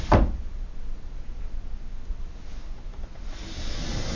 Sound effects > Objects / House appliances
Wardrobe door opening and closing 1
This is a (wooden) wardrobe sliding door being opened and closed.
wardrobe, indoors, closing, sliding, home